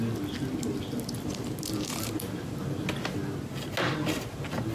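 Close-up eating sounds: small crackles and wet squishes of a boiled shrimp's shell being peeled by hand, with chewing, and one sharp tap about four seconds in.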